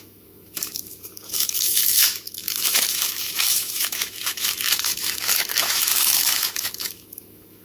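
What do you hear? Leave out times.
A Lindt Lindor truffle's foil wrapper with its clear twist ends being crinkled and pulled open by hand.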